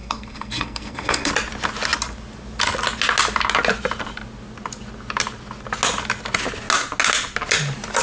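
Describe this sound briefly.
Clear plastic blister packaging being cut and pried open with a hobby knife: irregular clicks, crackles and short scrapes of stiff plastic, bunched in several flurries.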